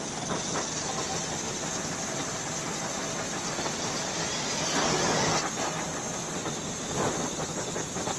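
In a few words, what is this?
gas torch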